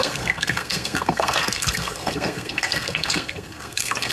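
Water splashing and sloshing in a stainless steel bowl as hands rub raw chicken wings in a rinse, with small irregular splashes and drips.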